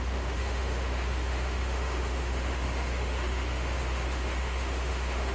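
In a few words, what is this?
diesel engine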